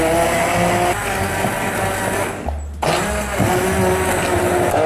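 Kenwood immersion blender running in a saucepan, puréeing cooked pumpkin into ketchup. The motor stops for a moment just under three seconds in, then starts again.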